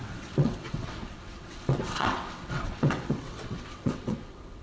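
Footsteps and knocks in an empty room: irregular thuds, the loudest a sharp knock a little after two seconds in.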